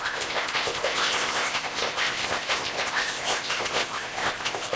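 Industrial weaving loom running, a steady, dense mechanical clatter of rapid repeated knocks.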